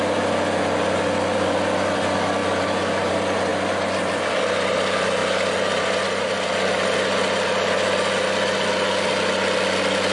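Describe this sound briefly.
Minneapolis-Moline G-1350 tractor engine idling steadily at an even, unchanging speed.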